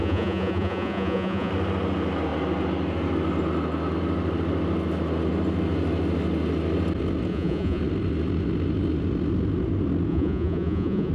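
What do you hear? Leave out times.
A John Deere 455 garden tractor's three-cylinder diesel engine runs steadily at a constant throttle while the tractor mows with its 60-inch deck.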